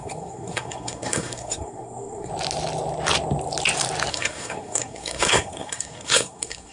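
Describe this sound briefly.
Pink slime being stretched and squeezed by hand, giving irregular sticky crackles and sharp pops as trapped air pockets burst, over a faint steady hum.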